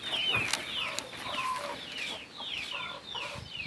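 Chicks peeping in the background: a steady run of short, high peeps, each falling in pitch, several a second.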